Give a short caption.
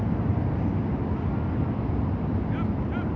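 Wind buffeting the microphone in a steady low rumble over open-field ambience.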